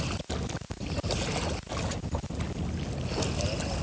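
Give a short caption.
Wind rumbling on the camera microphone over open water, a steady low noise broken by a few brief dropouts.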